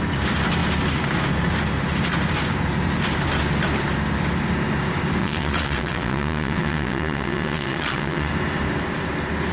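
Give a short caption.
Scania N113DRB double-decker bus under way, heard from the upper deck: its 11-litre six-cylinder diesel runs steadily while the body, windows and fittings rattle and creak with many short clicks.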